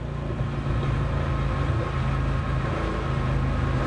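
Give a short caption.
Ford GT40's V8 engine heard from the cockpit under racing load.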